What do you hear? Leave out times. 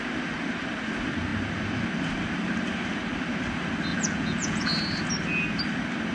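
Steady low rushing outdoor noise.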